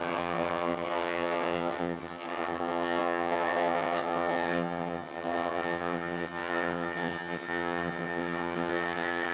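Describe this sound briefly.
Turbine helicopter with a four-blade main rotor departing.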